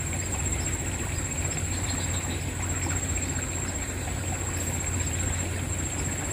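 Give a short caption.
Steady high-pitched drone of insects.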